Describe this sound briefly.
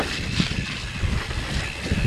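Wind buffeting the microphone in gusts, with a low rumble throughout. A faint high steady tone fades in and out.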